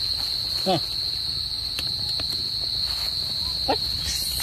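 Night insects keep up a steady, high-pitched drone. A voice gives a short call about a second in and again near four seconds, over low rustling of footsteps and camera handling.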